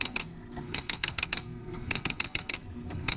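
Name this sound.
pinball machine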